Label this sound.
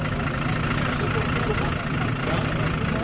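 vehicle engine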